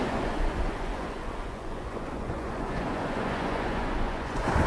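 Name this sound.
rushing noise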